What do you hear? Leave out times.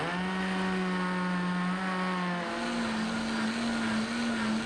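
Countertop blender motor running at full speed, blending chopped red cabbage, carrot and apple with water into juice.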